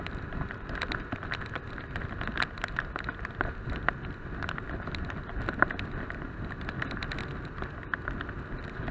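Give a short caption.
Raindrops tapping on a handlebar-mounted action camera while riding a 1998 BMW R850R motorcycle in heavy rain, over a steady muffled rush of wind and wet-road noise with the motorcycle running underneath. The noise swells a few times later on.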